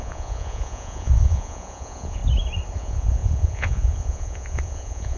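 Footsteps on a gravel path: soft low thuds every second or so, with a few light crunches. Under them runs a steady high insect drone, and a single short chirp sounds about halfway through.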